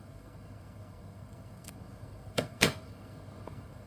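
Fine fly-tying scissors snipping twice in quick succession, trimming the waste ends of the bronze mallard wing fibres. The two sharp snips come a little past halfway, a quarter of a second apart.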